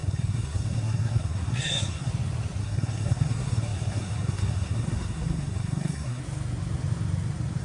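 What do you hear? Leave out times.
Outdoor ambience.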